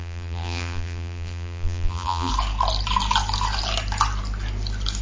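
Milk poured through a mesh tea strainer into a glass, trickling and dripping for about three seconds, after a few light clinks near the start.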